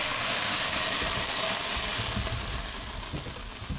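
Beef strips sizzling in a hot frying pan, the sizzle fading away steadily as the pan comes off the heat, with a few faint knocks near the end as the strips are tipped into a metal sieve.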